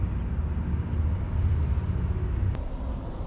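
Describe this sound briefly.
Outdoor ambience.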